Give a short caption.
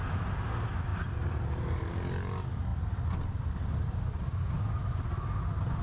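Auto-rickshaw (tuk-tuk) engine running while under way in traffic, heard from inside the open cab. It is a loud, steady low drone whose pitch rises and falls as the throttle is opened and eased.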